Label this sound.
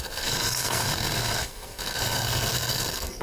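sewing machine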